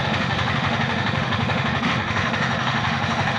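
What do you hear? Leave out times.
Engine-driven homemade sawmill built on an old truck chassis, running steadily while its saw rips lengthwise through a log: a constant engine drone under the dense, even noise of the blade cutting wood.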